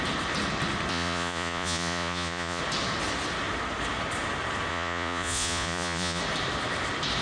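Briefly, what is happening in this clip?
Chalk being written on a blackboard: a few short, scratchy strokes and taps at irregular intervals over a steady background hiss.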